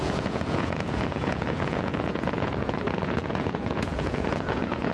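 Closing barrage of an aerial fireworks display: a dense, unbroken stream of crackles and bangs, many bursts a second.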